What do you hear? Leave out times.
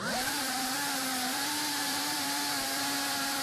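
The brushless motors and propellers of a 3.5-inch FPV quadcopter, heard from its onboard camera.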